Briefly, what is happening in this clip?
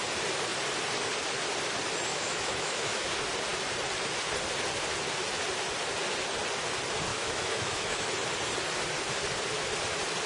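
Mountain stream rushing over rocks and shallow riffles: a steady, loud hiss of running water.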